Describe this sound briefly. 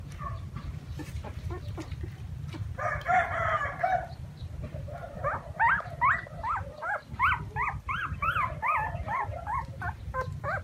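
Young puppies crying in bouts of short, high whimpering squeals, with quieter gaps between the bouts.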